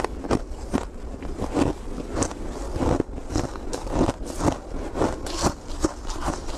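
Close-miked crunching of ice being bitten and chewed: an irregular run of crisp crunches, a few a second, over a steady low rumble.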